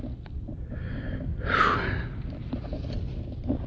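A man breathing close to the microphone, with one louder breath about two seconds in.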